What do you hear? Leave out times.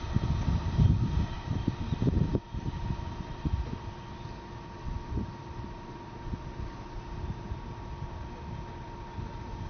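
Container wagons of a freight train passing close at speed.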